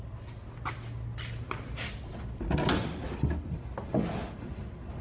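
A person climbing into a car and settling into the driver's bucket seat: a string of rustles, knocks and clunks, busiest around the middle, with one sharp click about three and a half seconds in.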